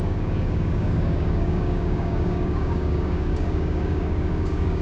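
Scania K230UB city bus's 9.3-litre DC9 diesel engine and ZF Ecomat automatic gearbox running steadily under way, heard inside the passenger cabin as a deep drone with steady tones above it. Two faint ticks in the second half.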